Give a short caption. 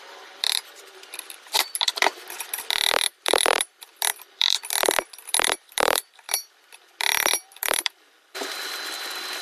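Hammer striking a thin perforated metal bracket from an old blow torch against a metal block to straighten it.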